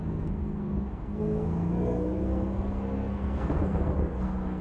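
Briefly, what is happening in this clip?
Stage 3 tuned Audi S6 heard from inside the cabin while driving, its engine note rising and falling with speed over a steady low rumble.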